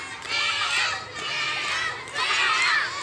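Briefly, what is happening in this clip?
A large crowd of young children shouting together.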